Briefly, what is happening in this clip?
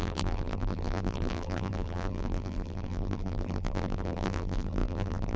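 Wind buffeting the microphone over the steady drone of a motorcycle engine cruising at highway speed, loud and crackling throughout.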